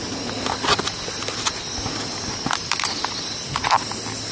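Insects chirring steadily in the background, with a few brief knocks and rustles close to the microphone as the camera is handled, the loudest a little before the end.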